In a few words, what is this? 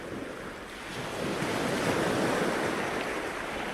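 ocean waves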